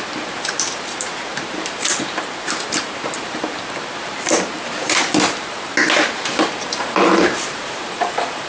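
Irregular small clicks, taps and scrapes of a hand tool prying a small circuit board out of a laptop's plastic and metal display back cover. The clicks come louder and closer together in the second half.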